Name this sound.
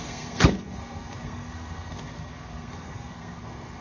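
car hood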